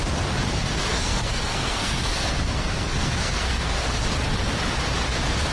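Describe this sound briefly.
Rough sea surf and the rush of boats' wakes and spray, with wind buffeting the microphone in a steady low rumble.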